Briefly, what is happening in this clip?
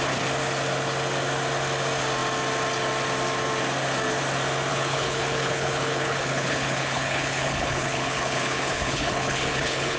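Heavy scrapyard machinery running steadily: an even engine drone with a held hum and no load changes.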